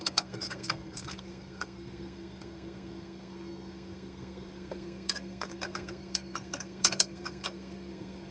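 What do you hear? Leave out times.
Scattered light metallic clicks and clinks of steel jig parts being handled and adjusted, over a steady low hum.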